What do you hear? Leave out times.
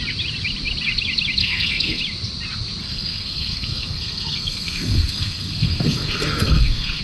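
Birds chirping continuously in a dense chorus over a faint steady high hum.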